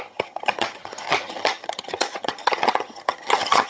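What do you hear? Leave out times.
Clear plastic boxes of foam roses being handled and opened: irregular crinkling and clicking of the plastic packaging.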